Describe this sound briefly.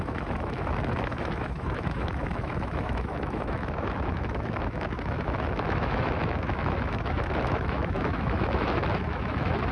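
Heavy wind rushing over the microphone of a moving motorcycle, a dense steady roar with the bike's running noise underneath.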